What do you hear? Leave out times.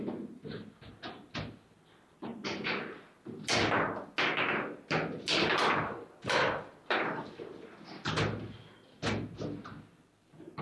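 Table football (foosball) in fast play: a string of sharp, irregular knocks and slams as the ball is struck by the rod-mounted figures and bangs off the table.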